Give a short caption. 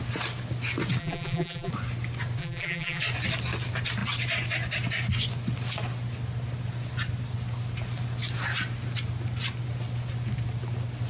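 Five-week-old Keeshond puppies wrestling with their mother: scattered clicks and scuffles of paws and claws on the floor, with two longer stretches of small puppy noises. A steady low hum runs underneath.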